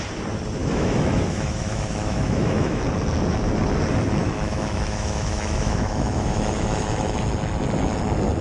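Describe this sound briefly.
Steady, dense rush of a hovering rescue helicopter's rotor and engines, mixed with strong wind buffeting the microphone.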